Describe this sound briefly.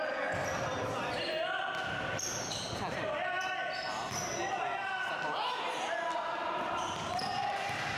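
A basketball bouncing on a gym floor during play, with players' voices calling out and echoing in a large indoor sports hall.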